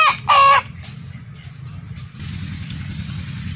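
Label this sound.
rooster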